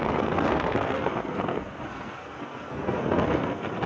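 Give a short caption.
Strong wind buffeting the microphone over rough sea surging against a harbour wall.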